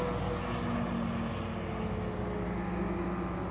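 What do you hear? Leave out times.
Motor vehicle engine running steadily, with several tones that drift slowly in pitch over a general rumble.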